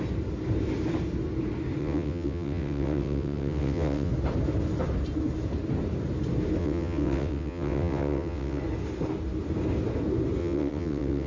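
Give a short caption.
Passenger train carriage running at speed, heard from inside: a steady low rumble of wheels on rail with scattered clicks from the track.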